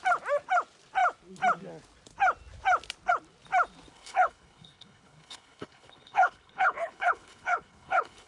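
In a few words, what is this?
dog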